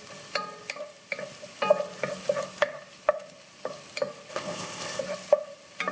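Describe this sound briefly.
Diced red onion frying in melted butter in a granite-coated pot, sizzling steadily while a wooden spatula stirs and scrapes it around the pan in many short strokes.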